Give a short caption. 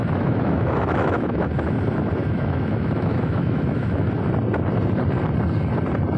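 Heavy wind buffeting the microphone from a moving vehicle, mixed with road noise, steady and loud throughout, with a faint steady whine above it.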